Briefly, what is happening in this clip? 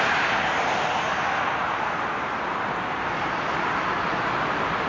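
Airbus A380's four Rolls-Royce Trent 900 jet engines running as the airliner rolls along the runway: a steady, even rushing noise.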